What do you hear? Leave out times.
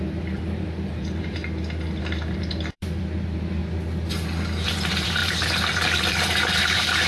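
A steady low hum.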